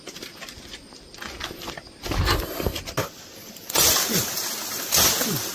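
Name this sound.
chopping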